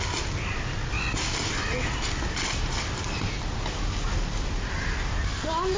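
Scattered crackles and light taps of feet and a football on dry fallen leaves. A child's voice calls out near the end.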